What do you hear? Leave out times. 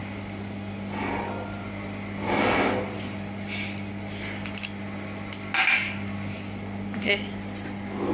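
Metal parts and tools clinking and knocking on a steel workbench as a laser welding gun and its nozzle tips are handled, with a few sharp clicks and short rustling bursts. A steady low electrical hum runs underneath.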